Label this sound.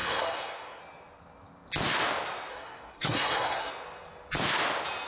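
pistol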